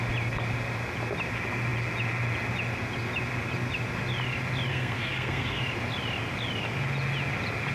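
Birds chirping over and over in short notes that each fall in pitch, at times several a second, with a steady low hum underneath.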